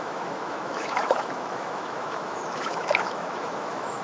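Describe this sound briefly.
Sea waves washing over rocks in a steady rush.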